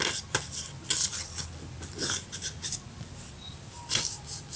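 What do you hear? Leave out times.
Newspaper and ruled notebook paper handled and folded by hand: faint, scattered crinkles and rustles.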